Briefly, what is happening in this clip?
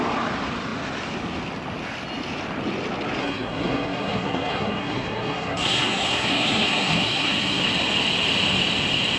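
Wind rushing over an action camera's microphone, with road-bike tyre noise on a concrete street.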